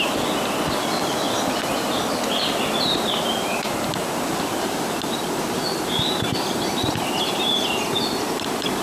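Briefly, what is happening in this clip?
Small birds chirping and twittering faintly over a steady outdoor hiss, with a few sharp clicks scattered through.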